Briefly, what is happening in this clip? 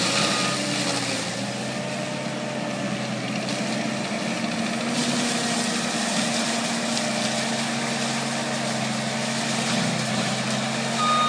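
Terex PT-110 compact track loader's diesel engine running under load while its Loftness forestry mulcher head shreds brush, with several stretches of loud hissing grind as the drum bites into the brush.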